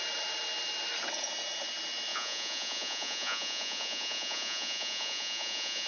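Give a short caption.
A drill press driven by a brushed washing-machine motor, running at raised speed and drilling into rusty steel plate. The motor and the cutting make a steady, even sound, with a high tone running through it.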